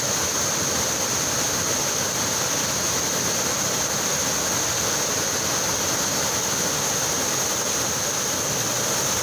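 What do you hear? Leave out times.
Waterfall pouring down a rock face and splashing into a pool: a steady, even rush of water.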